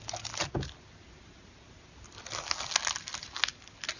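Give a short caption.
Fingers squeezing and pressing slime packed with small foam beads (floam), giving irregular crunchy crackles and pops.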